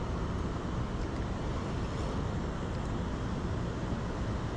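Steady rushing noise from water pouring over a spillway, with wind on the microphone.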